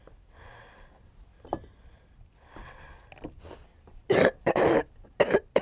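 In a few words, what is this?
cough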